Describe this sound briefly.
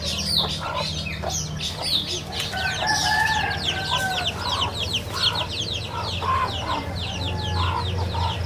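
Chickens clucking, with a rooster crowing, over a fast high chirring.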